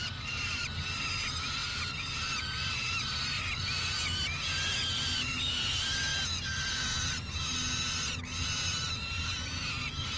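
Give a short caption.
Several juvenile peregrine falcons giving harsh, wailing begging calls, repeated rapidly and overlapping in a continuous chorus, over a steady low hum.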